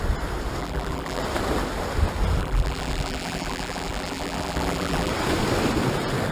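Sea surf washing over shoreline rocks, with a wave surging in louder near the end, and gusts of wind buffeting the microphone.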